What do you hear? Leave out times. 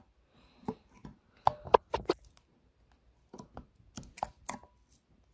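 Foil Pokémon trading-card booster pack wrapper being handled and crinkled: a string of sharp, irregular crackles and clicks with short pauses between them.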